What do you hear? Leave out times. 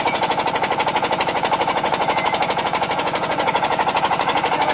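Small engine of a portable borehole drilling rig running steadily, with a fast, even knocking beat.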